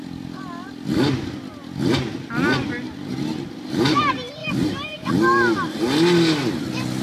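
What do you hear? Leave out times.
Fuel-injected, water-cooled 2003 Suzuki GSX-R600 inline-four in a tube-frame dune buggy, running at low revs.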